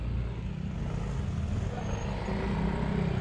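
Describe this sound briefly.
Road traffic at a railway level crossing: motorcycle engines running as the bikes approach and cross the tracks.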